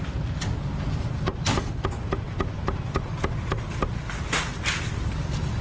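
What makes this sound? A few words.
cleaver chopping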